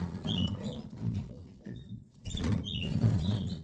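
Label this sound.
canary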